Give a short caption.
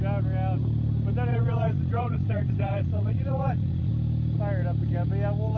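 Can-Am Maverick X3 side-by-side idling with a steady low hum, with people talking over it.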